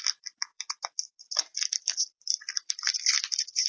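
Airheads candy-bar wrapper being peeled open by hand: a run of irregular crinkling and crackling, busiest near the end.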